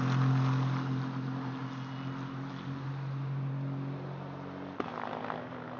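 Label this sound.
race car engine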